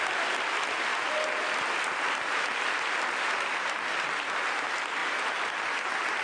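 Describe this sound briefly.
Large audience applauding, a dense, steady clapping that holds at the same level throughout.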